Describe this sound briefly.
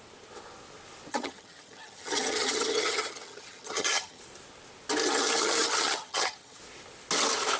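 Snow shovel scraping over packed, icy snow in a string of about seven strokes, with short pauses between them.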